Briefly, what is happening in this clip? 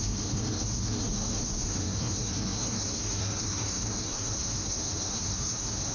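Steady, high-pitched insect chorus that holds even throughout, with a low rumble underneath.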